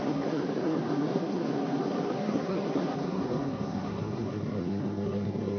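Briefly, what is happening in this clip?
The twin Pratt & Whitney R-985 radial engines and propellers of a Grumman G-21A Goose amphibian running steadily in flight, heard from inside the cockpit.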